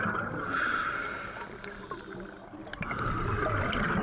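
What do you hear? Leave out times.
Scuba regulator breathing underwater.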